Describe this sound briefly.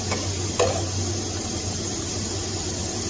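Chopped onion and garlic with cumin sizzling in mustard oil in a kadhai, a steel ladle stirring and scraping against the pan in scattered clicks.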